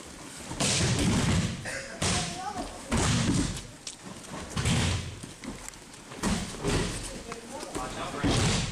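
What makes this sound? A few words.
judo mat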